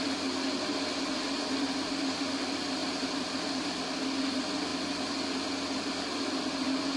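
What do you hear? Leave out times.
Small light aircraft's engine and propeller droning steadily in cruise flight: a constant hum with one steady tone over a rushing hiss.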